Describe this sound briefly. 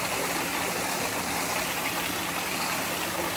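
Pressure washer running steadily, its motor and pump humming under the hiss of the high-pressure water jet spraying against vinyl siding.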